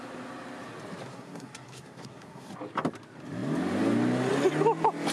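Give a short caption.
Older car's engine: short clicks and handling noises.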